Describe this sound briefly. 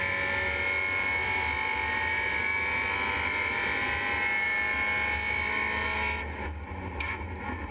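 Race car engine running hard, heard from inside the stripped cockpit along with wind and road noise.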